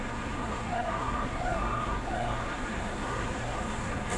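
Steady hum inside a Doha Metro train car. A faint beeping alternates between two pitches from about half a second in to about two and a half seconds, and there is a light click near the end.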